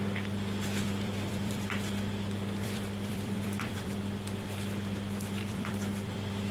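A crochet hook working yarn: a few faint, irregular clicks and light handling sounds as stitches are pulled through, over a steady low hum.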